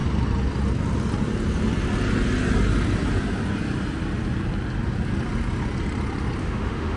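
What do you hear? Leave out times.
Steady urban road traffic: passing cars and other motor vehicles, engines and tyres running together.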